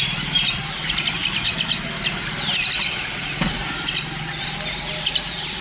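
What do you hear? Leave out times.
Common mynas chirping: many short, high, falling calls in quick runs.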